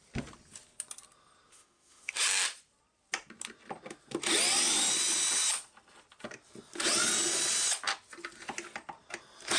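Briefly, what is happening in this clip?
Cordless drill-driver backing long screws out of a demolition hammer's handle housing.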